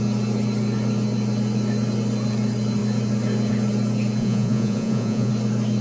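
Steady low electrical hum with an even hiss over it: room tone, with no distinct events.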